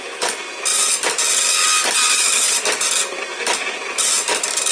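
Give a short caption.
Dot matrix printer printing on continuous tractor-feed paper: the print head rasps across the page in repeated short bursts, one pass per line, with brief pauses between lines.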